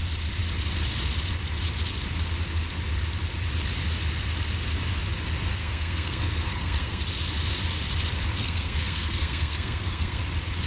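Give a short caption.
Ducati Multistrada motorcycle riding at a steady pace: a constant low rumble of engine and road noise.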